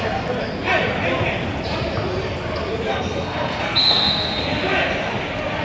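Basketball bouncing on a hardwood gym floor amid indistinct voices and hall echo, with a brief high-pitched tone about four seconds in.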